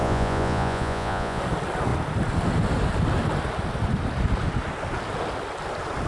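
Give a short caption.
Small waves lapping and breaking on a reservoir shore, with wind buffeting the microphone.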